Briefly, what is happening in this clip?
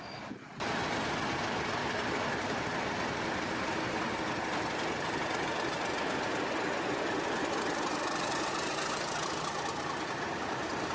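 Heritage diesel locomotive running with a train.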